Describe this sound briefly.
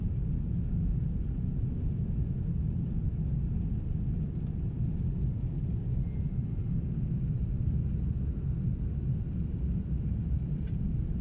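Steady low rumble of cabin noise inside an Airbus A380 taxiing after landing.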